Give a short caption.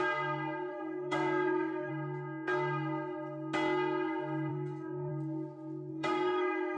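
Swinging church bells ringing the call to prayer, heard up close inside the bell tower.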